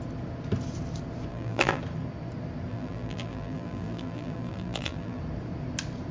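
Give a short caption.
Irregular small clicks and taps of a screwdriver and fingers on the plastic and metal parts inside an MSI GE76 Raider laptop as it is taken apart, over a steady background hum.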